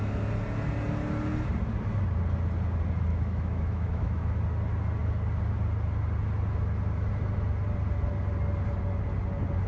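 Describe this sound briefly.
2001 Subaru Forester's flat-four engine running, heard from inside the cabin, after a fuel pump replacement.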